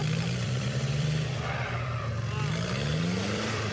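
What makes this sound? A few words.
4x4 engine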